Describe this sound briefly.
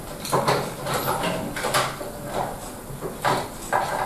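Computer cables, a flat IDE ribbon cable among them, being pushed and tucked into place inside a steel PC case: irregular rustles, light scrapes and plastic clicks against the chassis.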